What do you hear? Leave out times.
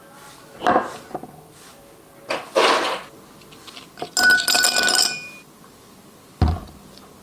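Glass clinking a few times.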